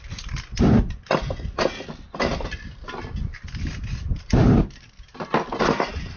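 Aerosol spray-paint cans hissing in short, irregular bursts, mixed with knocks and rustles of the cans and board being handled; the loudest bursts come about a second in and again about four and a half seconds in.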